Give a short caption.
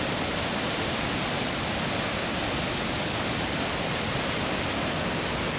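Flood-swollen river water pouring over a hydroelectric dam's spillway and crashing into the churning water below: a loud, steady rush of water.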